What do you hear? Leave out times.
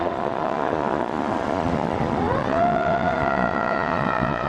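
Fire truck siren wailing as the truck moves away.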